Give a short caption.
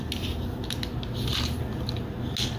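Scattered small clicks and taps of hard plastic parts on a Transformers action figure being handled, as a weapon's peg is pressed into a hole on the figure.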